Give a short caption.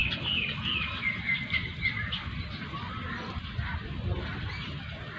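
Bird calling.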